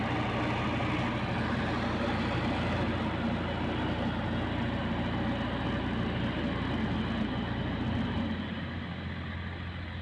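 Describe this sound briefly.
Diesel engines of a Swaraj 855 tractor and a JCB backhoe loader running hard together as the backhoe's bucket pushes a fully loaded trolley that the tractor is pulling.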